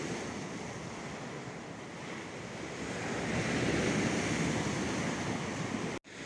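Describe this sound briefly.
Black Sea surf breaking on a sandy, rocky shore.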